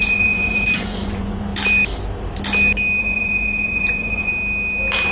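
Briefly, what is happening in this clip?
Fluke 179 multimeter's continuity beeper giving a steady high beep as the test probes bridge a closed contact pair on a DPST micro-switch, the sign of near-zero resistance through the closed contacts.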